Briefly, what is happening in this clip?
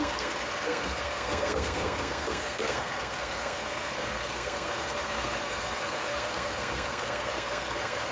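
Floured steaks sizzling and bubbling in hot oil and liquid in a skillet, a steady frying hiss.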